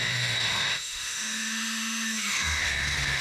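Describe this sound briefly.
Small corded rotary tool running with a small bit, a steady whine for a long stretch.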